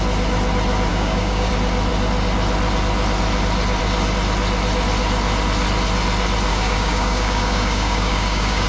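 Transfer pump running loud and steady, pumping 32-0-0 liquid fertilizer out of a tanker trailer into storage tanks, with an even engine-like hum under it.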